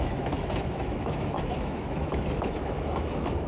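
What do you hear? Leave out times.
Two-foot narrow-gauge passenger cars rolling slowly past, with wheels clicking and knocking over the rail joints over a steady low rumble.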